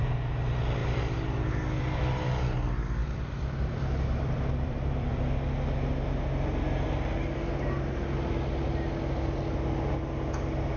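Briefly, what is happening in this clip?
Dump truck diesel engine running steadily while its hydraulic hoist tips the bed, with a whine that rises, holds.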